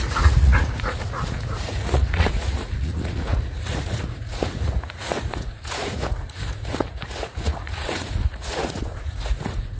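Footsteps crunching over dry, cut grass and stubble at a steady walking pace, about two steps a second, picked up on a handheld phone. A brief low rumble at the very start comes as the dog runs close past.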